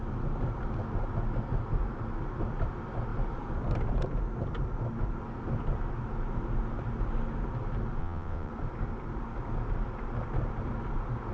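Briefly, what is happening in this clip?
Car road and engine noise heard from inside the cabin as the car speeds up from a crawl to about 30 mph: a steady low rumble that gradually grows louder.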